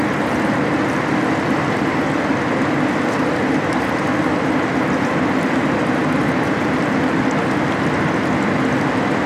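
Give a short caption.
Liquid in a car-body dip tank flowing and circulating with a steady rush and trickle, over a steady low hum from the plant.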